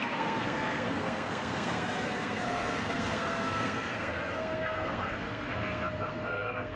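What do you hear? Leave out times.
Boeing 777's twin GE90 turbofans at takeoff thrust as the jet lifts off and climbs away.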